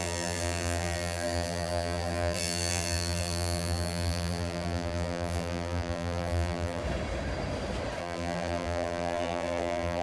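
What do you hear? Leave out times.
Freight cars of a Canadian National mixed freight train rolling past on a curve: a steady rumble and grinding of steel wheels on rail.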